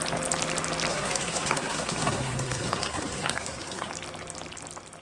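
Tomato hot pot simmering in a cast iron pot: small, irregular bubbling pops over a low steady hum, fading out over the last two seconds.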